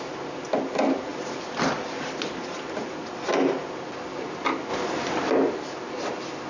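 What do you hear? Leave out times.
Hand screwdriver working screws out of the inner trim panel on the underside of a 3rd-gen Camaro's rear hatch: scattered light clicks and knocks of tool, screw and panel.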